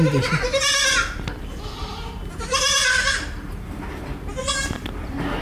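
Week-old goat kids bleating as they are picked up: three high, quavering bleats about two seconds apart, the last one short.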